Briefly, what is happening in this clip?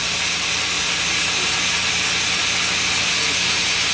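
A steady machine hum with a few sharp clicks as the controls of a welding machine are set.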